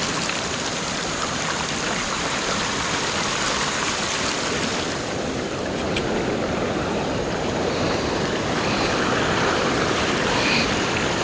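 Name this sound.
river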